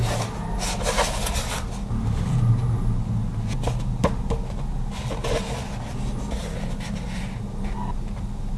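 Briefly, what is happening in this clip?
Small cardboard retail box being handled and turned over in the hands.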